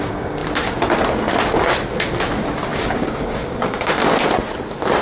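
Clear plastic strip curtain rustling and clacking as a person pushes through it: a series of irregular crackles and knocks, loudest about two seconds in, over a steady room hum.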